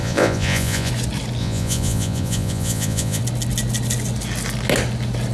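Seasoning being shaken from a bottle into a saucepan: two sharp clicks, about half a second in and near the end, with faint quick ticking between them for a couple of seconds after the first. A low steady hum lies underneath.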